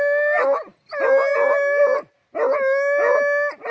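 Hunting hounds baying at a paca's burrow: three long, level howls of about a second each, with short yelps between them.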